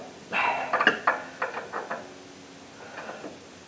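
Steel screwdriver clicking and scraping against a cotter pin as its legs are pried apart, with a louder, harsher sound about half a second in and a few small metal clicks up to about two seconds in.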